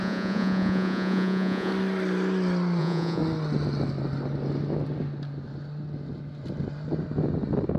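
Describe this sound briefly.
Toyota Land Cruiser 70-series 4x4 engine pulling at low revs as it crawls through mud.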